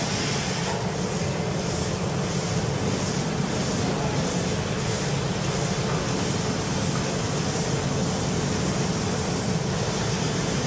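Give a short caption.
CNC laser cutter cutting 1 mm sheet steel: a loud, steady hiss of the cutting jet with a faint constant tone underneath.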